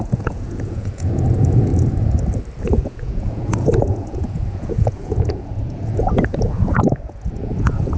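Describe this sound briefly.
Muffled underwater sound picked up by a GoPro on a full-face snorkel mask.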